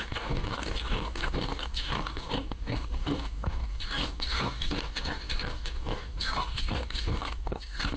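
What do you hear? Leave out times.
Close-miked crunching of frozen shaved ice being bitten and chewed, a dense run of irregular crunches.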